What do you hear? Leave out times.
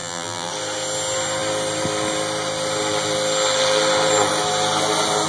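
Blade 450X electric RC helicopter in flight: a steady high whine from its brushless motor and rotor head, growing gradually louder.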